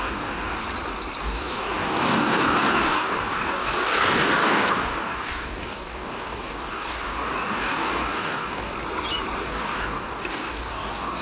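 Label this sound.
water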